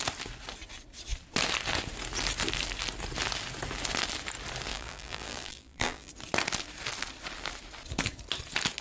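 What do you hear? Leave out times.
Soft blocks of dyed gym chalk crushed and crumbled between fingers: irregular dry crunching and crackling, with a few sharper snaps, and softer rustling as hands work through the loose chalk powder.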